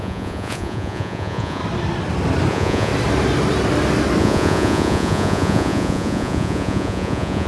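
Street traffic noise: a motor vehicle's engine and tyres passing, growing louder about two seconds in and easing off slightly near the end.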